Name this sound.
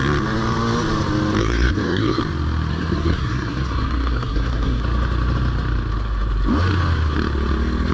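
motorcycle engine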